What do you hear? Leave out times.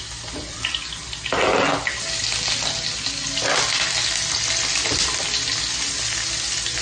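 Sliced ginger and garlic sizzling in hot oil in a small nonstick wok, frying until fragrant.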